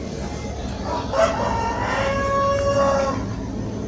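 A single long animal call that starts about a second in, rises, then is held steady for about two seconds before stopping, over faint room noise.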